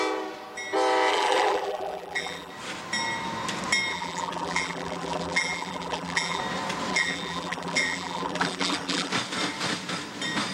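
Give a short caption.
Westbound CSX train led by GE AC4400CW diesel locomotive #5112 rolling toward the track, its engine running with a steady low hum and wheels clicking over rail joints.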